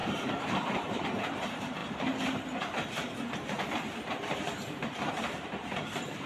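Pakistan Railways passenger coaches passing close by, a loud, steady clatter of steel wheels on the rails with a rapid stream of clicks over the joints.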